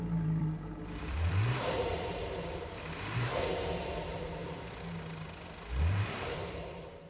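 BMW X3 M50's 3.0-litre inline-six engine running steadily, then revved in three short blips, each a quick rising note that falls away.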